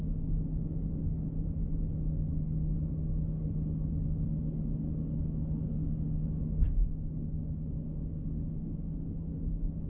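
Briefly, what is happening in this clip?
A car driving, heard from inside the cabin: a steady low drone of engine and road noise.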